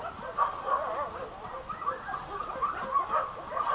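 Several puppies whining and yelping together: many short calls that rise and fall in pitch, overlapping one another.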